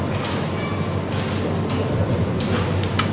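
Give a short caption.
A steady low electrical hum throughout.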